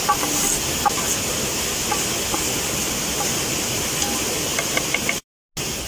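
Wooden tongs scraping and tapping a steel frying pan to knock out cooked shredded cabbage: a handful of short knocks, with a quick run of taps near the end, over the steady rush of a flowing river. The sound drops out for a moment just before the end.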